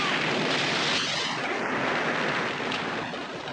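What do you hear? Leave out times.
Steady roar of a large fire on a film soundtrack.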